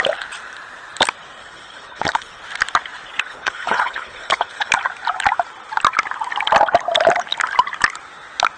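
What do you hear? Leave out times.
River rapids rushing in a steady hiss, heard from right at the water's surface.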